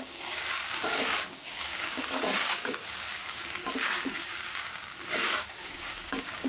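Fried rice being stirred and tossed in a metal kadai over a high flame: a steady frying sizzle with a scraping swish of the stirring stroke every second or so.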